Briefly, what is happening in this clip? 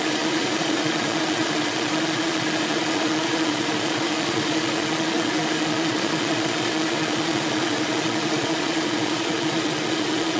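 Steady cockpit noise of a Cessna Citation Excel business jet rolling along the runway after landing: its rear-mounted turbofans and air systems give a constant hiss with one steady hum.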